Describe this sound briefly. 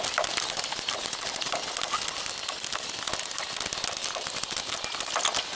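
Split firewood being stacked, with the sound sped up twenty times: the knocks of logs set on the pile run together into a rapid, irregular clatter of clicks.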